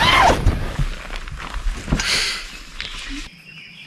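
A nylon tent door being unzipped and pushed open: a zip and rustling fabric, with two dull thumps.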